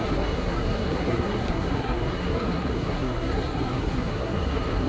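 R32 subway car running through the tunnel: a loud, steady rumble of wheels on rail and traction motors, with faint steady whine tones above it.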